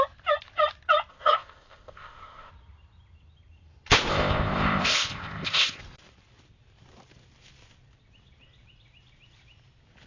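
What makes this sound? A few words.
turkey, shotgun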